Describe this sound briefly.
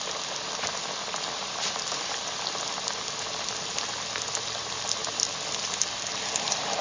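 Breaded chicken tenders deep-frying in a pan of hot oil: a steady sizzle with crackling pops.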